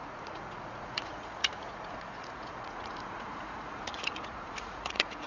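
Caulking gun being handled and loaded with a tube of roof cement: scattered sharp clicks and taps from the plunger rod and cartridge, with a cluster of them in the last couple of seconds, over a steady outdoor hiss.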